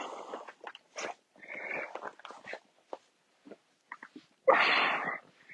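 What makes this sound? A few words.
breathing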